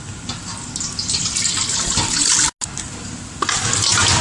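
Mutton broth and boiled meat pieces being poured from a pressure cooker into a perforated stainless-steel colander, the liquid splashing and draining through. The pouring comes in two spells: the first builds up and cuts off suddenly, and a second, louder burst comes near the end.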